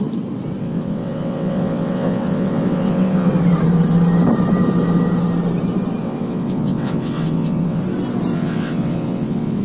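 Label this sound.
engine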